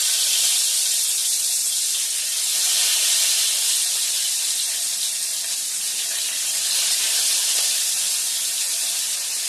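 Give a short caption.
Whole fish frying in hot oil in an aluminium wok.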